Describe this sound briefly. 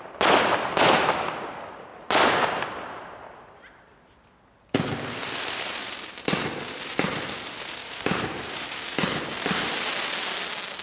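Consumer fireworks.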